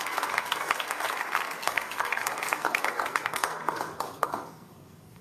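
Audience applauding, many hands clapping at once; the applause fades out about four seconds in.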